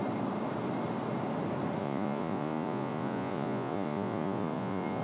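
Steady cabin noise inside a Boeing 777-300ER airliner in flight: an even, unbroken rush of air and engines.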